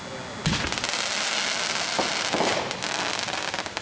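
Aerial fireworks going off: one sharp bang about two-thirds of a second in, then dense crackling with a couple more pops for about two seconds, dying away near the end.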